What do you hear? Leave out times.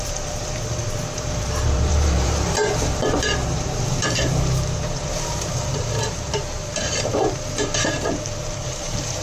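Onions, mint and coriander frying in oil in a steel pot, a steady sizzle, while a slotted steel spatula stirs them, with irregular clinks and scrapes of metal on metal.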